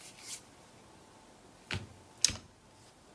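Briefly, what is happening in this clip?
Hands rubbing and smoothing a sheet of patterned scrapbook paper flat onto card stock, a dry papery swishing in several strokes.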